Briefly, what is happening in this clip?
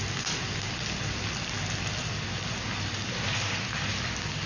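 Sliced onion, curry leaves and dry and green chilies sizzling in hot oil in a wok, a steady hiss.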